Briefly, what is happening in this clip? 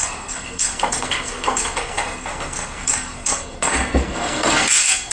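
Wire whisk beating wheat-flour dosa batter in a stainless steel bowl: a quick, irregular clinking and scraping of metal on metal.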